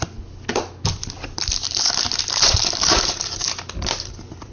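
Foil trading-card pack wrapper being torn open and crinkled: a dense crackle from about one and a half seconds in to about three and a half seconds, after a few light clicks of cards being handled.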